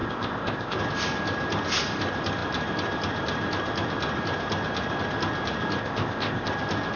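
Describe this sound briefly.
Indicator cock on a cylinder of a slow-speed two-stroke marine diesel main engine opened to purge the line.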